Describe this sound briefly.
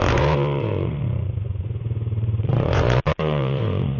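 Honda XR50 mini bike with a 110 cc stroker kit, its single-cylinder engine idling and being revved repeatedly in short blips.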